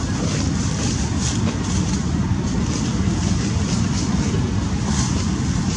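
Steady outdoor background noise: a low rumble with a hiss above it that swells briefly every second or so.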